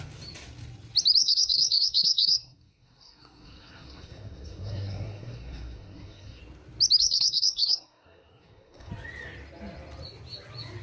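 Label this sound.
minivet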